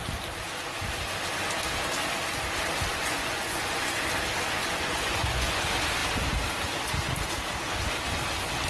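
Heavy rain pouring down steadily in a dense hiss, with water running off the roof and splashing. Low gusts of wind buffet the microphone briefly a little past the middle.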